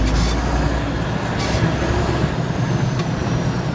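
Straight truck's engine running under way in third gear, heard from inside the cab as a steady deep rumble with road noise, heaviest in the first couple of seconds.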